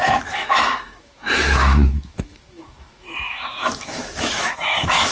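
English bull terrier stretching out on a bed, making breathy stretching noises, with a wide yawn in the second half.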